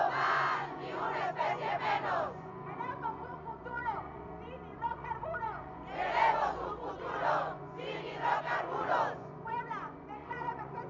Puebla (Mexique)
Sur la place Central (El Zocalo) des étudiants manifestent pour le respect et la protection de la planète.
Puebla, México, 21 September 2019